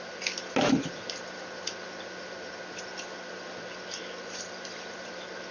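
A single short thump about half a second in, then faint small handling noises of paper at a craft bench over a steady low electrical hum.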